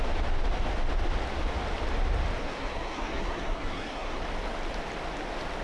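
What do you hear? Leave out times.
Outdoor ambience: a steady rushing hiss.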